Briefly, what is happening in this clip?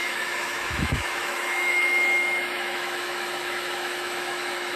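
Handheld hair dryer switched on.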